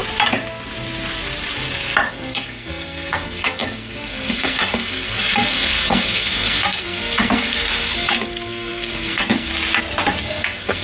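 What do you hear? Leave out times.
Eggplant and onion stir-frying in hot oil in a nonstick wok over high heat.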